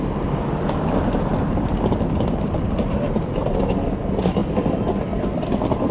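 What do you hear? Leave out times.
Steady city-street noise: a continuous low rumble of urban traffic with scattered small clicks and knocks.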